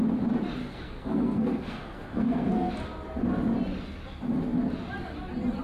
Dalongdong Baoan Temple, Taipei City - temple fair
Walking in the temple, Traffic sound, sound of birds
Taipei City, Taiwan, 10 April, ~16:00